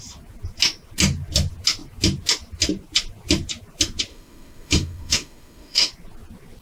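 A run of sharp, irregular clicks and knocks, about three a second, as the metal-cased Behringer Eurorack UB2442FX-PRO mixer is handled and shifted on a table. They start about half a second in and stop about five and a half seconds in.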